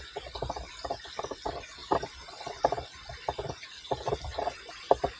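Footsteps crunching and scuffing irregularly over dry leaf litter and loose stones, several per second, over a faint steady hiss.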